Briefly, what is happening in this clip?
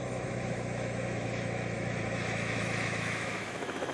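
Steady engine noise and wind from the race's TV camera vehicles.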